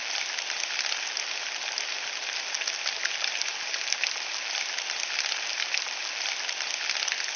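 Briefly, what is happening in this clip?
Rain falling steadily on a carpet of wet fallen leaves: a dense patter of small drop ticks over an even hiss.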